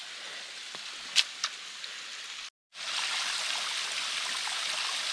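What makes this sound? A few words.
creek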